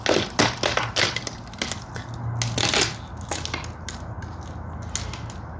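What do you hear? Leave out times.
A wooden bed frame being broken apart by hand and foot: irregular sharp cracks and snaps of splitting wood, several in quick succession.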